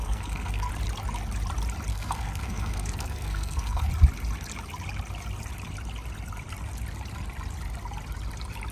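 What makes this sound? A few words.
water feature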